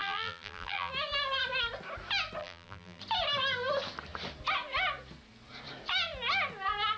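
Small dog making a run of drawn-out whining, yowling calls, each under a second, most sliding down in pitch and then holding, with a few quick rising-and-falling ones near the end.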